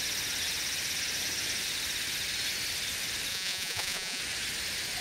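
Insects chirring in summer countryside: a faint, steady, high-pitched hiss with a fast pulsing trill running through it.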